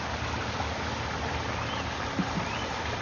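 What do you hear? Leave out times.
Small garden waterfall spilling over rocks into a pond, a steady, even splashing.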